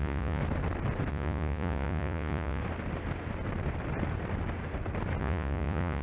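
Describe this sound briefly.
Wind rushing over a helmet-mounted camera's microphone on a moving motorcycle, with the motorcycle's engine running steadily underneath.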